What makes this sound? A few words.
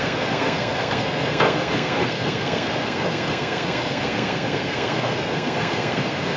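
freight train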